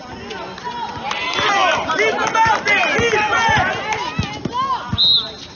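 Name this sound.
basketball game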